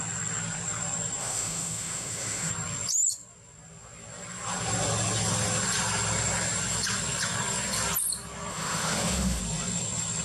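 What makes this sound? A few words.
baby monkey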